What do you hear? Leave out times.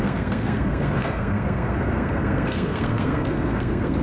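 Steady rumble inside a ship's wheelhouse in a hurricane-force storm: the low drone of the ship's engines mixed with wind and sea noise, with scattered knocks and rattles as the vessel rolls in heavy seas.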